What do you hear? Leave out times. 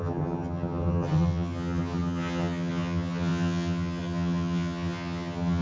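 Yamaha WaveRunner jet ski engine under way.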